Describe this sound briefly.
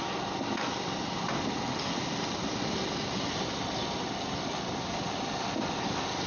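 Motorcycle riding at a steady pace: a constant wash of engine and wind noise.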